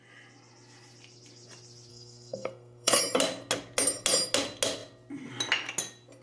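A hammer striking a wooden block to drive a bearing along a steel 7/8-inch go-kart axle: a quick run of a dozen or so sharp knocks starting about three seconds in, then a few lighter ones. A quieter scratchy sound comes first.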